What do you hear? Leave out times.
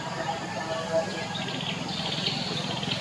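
Outdoor tree-canopy ambience: birds chirping in short high calls throughout over a steady high hiss.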